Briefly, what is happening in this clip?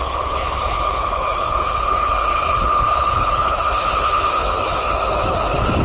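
A B-52 bomber's eight jet engines running as it taxis and turns on the runway.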